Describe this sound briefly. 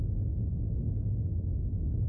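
Cabin noise over the wing of a Boeing 737-700 taxiing, its CFM56-7B turbofans running with a steady low rumble.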